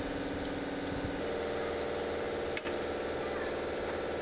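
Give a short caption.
A workshop machine's motor running with a steady hum over a hiss.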